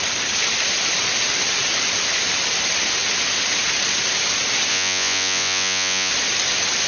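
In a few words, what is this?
water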